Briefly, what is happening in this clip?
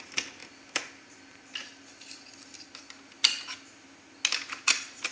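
Clicks and knocks as the plastic case of an LED projector is pressed together and turned over.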